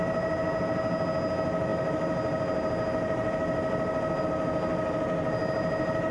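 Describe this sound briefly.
Bell 206 JetRanger helicopter heard from inside the cabin during takeoff: the Allison 250 turboshaft's steady whine, several high tones held constant over the rumble of engine and rotor.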